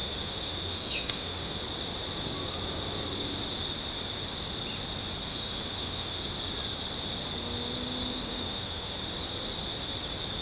Soundscapes > Nature
Gentle Outdoor Ambience
Sorry about the handling noise at the very start of the clip. This clip was recorded on a Zoom H1N audio recorder, just next to a small river/creek. You can only just hear the water in this one, but I have uploaded another clip where the water noises are far more prominent. At one point you can hear a cow moo in the distance but that can be cut out. This will definitely seem like a boring clip but it is an effective clip for ambience.
Birds, Creek